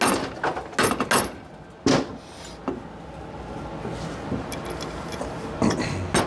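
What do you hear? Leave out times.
Metal clinks and knocks as a cast-iron valve body is handled and set down onto a Powerglide transmission case, over a steady background hum.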